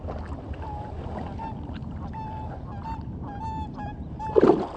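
A flock of geese honking in short, repeated calls throughout. Near the end comes one loud splash of water as a bass is released by hand.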